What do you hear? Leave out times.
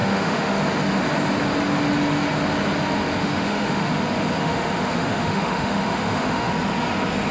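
Olive oil mill machinery running: a loud, steady mechanical hum with several steady whining tones.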